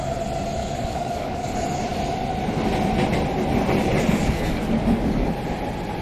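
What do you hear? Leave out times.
Athens Metro Line 2 train running, heard from inside the carriage.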